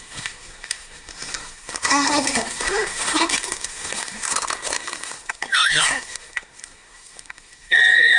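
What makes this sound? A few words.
bow shot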